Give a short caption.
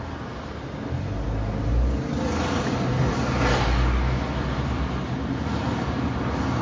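Road and engine noise heard from inside a moving car in city traffic: a steady low rumble.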